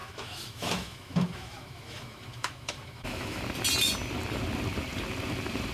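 A few light clinks and knocks, then from about halfway a steady bubbling as water boils with pig intestines in a stainless steel wok.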